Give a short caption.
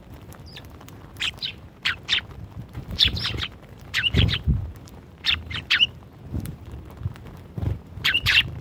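Eurasian tree sparrows chirping in short bouts of quick, high calls.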